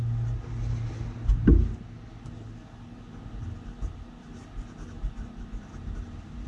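Pen writing on paper: soft scratches and light taps as figures are written. Near the start a low hum runs and ends with a dull thump about one and a half seconds in, the loudest sound.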